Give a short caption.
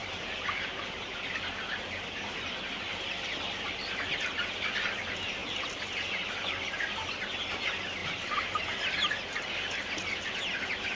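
A large flock of young white Novogen parent-stock hens clucking and chattering together: many overlapping short calls at a steady level.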